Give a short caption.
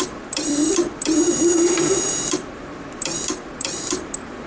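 PLC-controlled conveyor training unit running a program.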